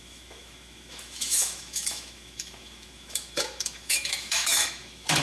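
Kitchenware being handled: a few scattered clinks, then a quicker run of clattering knocks and clinks, the loudest one near the end.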